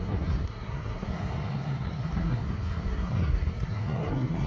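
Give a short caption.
Steady low rumble of wind buffeting the microphone of a camera mounted on a Slingshot ride capsule as it hangs and sways in the air.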